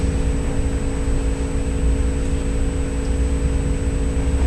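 Steady room hum and hiss with a low rumble and a constant mid-pitched tone, the continuous machine noise of the room between spoken passages.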